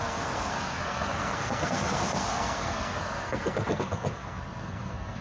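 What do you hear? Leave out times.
A car drives across a railroad grade crossing, its tyre noise swelling and fading.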